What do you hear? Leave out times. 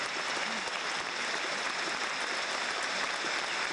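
A small audience applauding steadily, many hands clapping at an even level.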